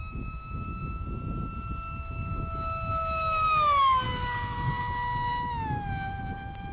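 Electric RC plane's motor and propeller whining at high throttle over a low wind rumble. The whine is loudest about three and a half seconds in, then drops in pitch in two steps as the throttle is eased back.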